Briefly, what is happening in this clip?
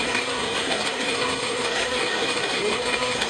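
Vertical milling machine's carbide insert shell mill face-milling a medium-carbon steel block with a light cut of about a tenth of an inch.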